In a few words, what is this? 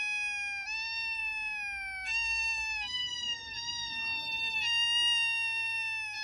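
kitten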